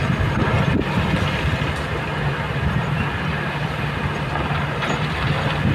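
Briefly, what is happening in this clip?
Kobelco hydraulic excavator's diesel engine running steadily.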